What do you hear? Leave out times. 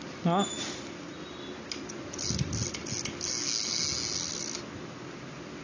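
Small Daiwa size-500 spinning reel being handled, with a few light clicks from its parts.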